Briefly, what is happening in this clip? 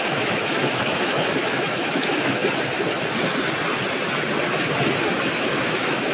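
River water rushing steadily over rocks in a small cascade, running strong after rain.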